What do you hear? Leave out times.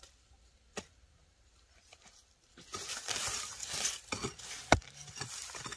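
Scattered clinks and knocks of objects being handled.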